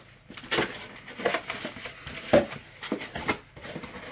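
A knife slicing through the packing tape on a cardboard box, then the box flaps being pulled open, in a run of short, irregular scrapes and cardboard rustles.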